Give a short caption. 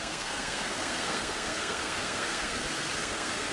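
Steady, even rushing noise of running water.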